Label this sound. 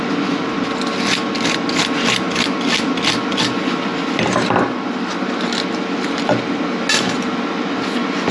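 wire brush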